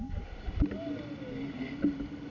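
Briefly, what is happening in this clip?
Water sloshing and knocking against a camera sealed inside a plastic food container as it is moved underwater and breaks the surface, heard muffled from inside the box.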